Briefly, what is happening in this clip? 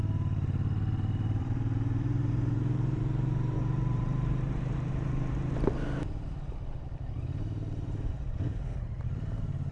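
Royal Enfield Interceptor 650 parallel-twin engine running under way. The engine note is steady.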